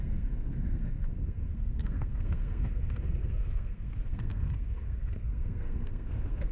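Wind rushing over an action camera's microphone during a downhill mountain bike descent, with tyres rolling over a dirt trail and scattered sharp clicks and rattles from the bike.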